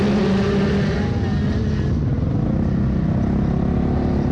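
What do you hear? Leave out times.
Motocross bike engine heard from an onboard camera, very loud throughout, its revs rising and falling as it is ridden around a dirt supercross track.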